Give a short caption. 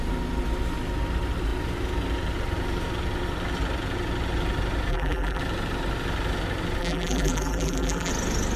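Gas-powered Scania single-decker bus (Enviro300SG) idling at the stop.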